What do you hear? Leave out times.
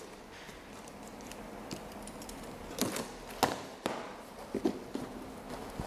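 Cardboard carton being unpacked: sharp snips and clicks of scissors cutting plastic packing straps and tape.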